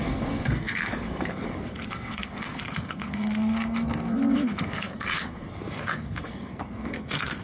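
Small clicks, taps and rustles of hands preparing a tobacco pipe for smoking. Near the end comes one sharp strike with a brief flare, a match being lit, which is the loudest sound.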